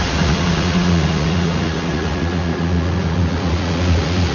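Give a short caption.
Steady low drone of a boat's engine under a rushing noise of wind and water, as heard aboard at sea.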